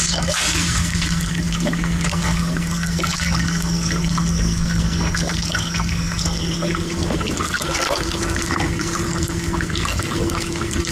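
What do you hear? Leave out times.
Water splashing and sloshing close to a small fishing boat.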